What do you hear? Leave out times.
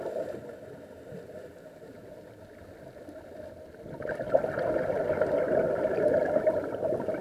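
A scuba diver's regulator breathing underwater.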